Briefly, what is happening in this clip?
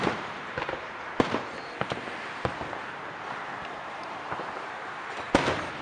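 Aerial fireworks shells bursting.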